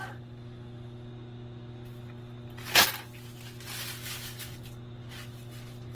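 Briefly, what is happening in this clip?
Georgia-Pacific enMotion touchless paper towel dispenser.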